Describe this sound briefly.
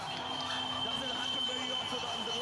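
Stadium crowd cheering and shouting, with many voices blending together.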